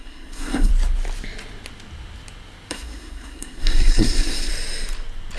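A few sharp clicks at a computer desk, then a loud breath blowing onto the microphone about three and a half seconds in, with a rumble and hiss, and another short breath near the end.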